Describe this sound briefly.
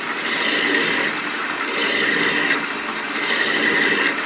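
A small metal lathe running while a small turned steel part spins in it and is worked and sanded with abrasive cloth.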